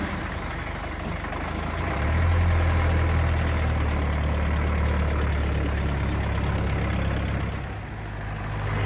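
Open safari jeep's engine running, with its level building about two seconds in, easing off around the eighth second and rising again near the end.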